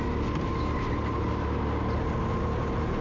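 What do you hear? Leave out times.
The 200cc four-stroke engine of an SR5 rental kart, heard onboard. It revs up along the straights and drops off into the corners, over and over.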